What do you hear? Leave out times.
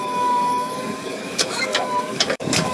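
JCB 3DX backhoe loader digging with its rear bucket: the engine and hydraulics run with a steady whine while the bucket scrapes and knocks against stony soil, giving many sharp clicks and knocks.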